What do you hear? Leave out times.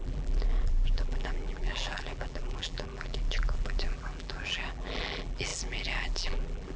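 A woman whispering close to the microphone, with many small sharp clicks scattered through the whispers.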